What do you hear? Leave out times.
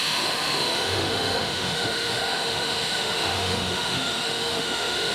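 A few sharp clicks.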